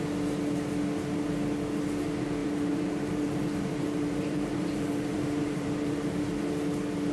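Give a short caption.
Spray booth ventilation fan running: a steady, constant hum with a low, unchanging pitch over an even rushing hiss.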